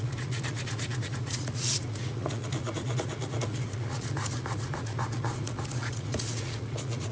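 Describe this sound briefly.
Crayon rubbing and scratching along the edges of a paper card in many short strokes, smudging dark colour onto the edges, over a steady low hum.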